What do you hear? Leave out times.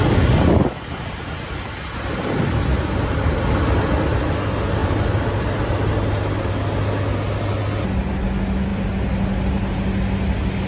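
C-130 Hercules turboprop engines running steadily.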